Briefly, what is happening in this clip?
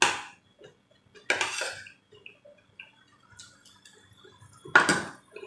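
A metal spoon clinking and scraping against a ceramic plate while eating rice: about a dozen sharp clinks and short scrapes at uneven intervals.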